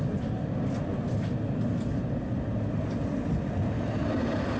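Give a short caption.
Steady running noise of a 71-931M Vityaz-Moskva tram in motion, heard from inside the car.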